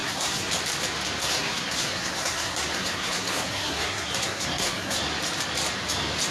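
Diesel engine-generator of a mobile flash butt rail welding plant running steadily with a low hum, a fine crackle over it.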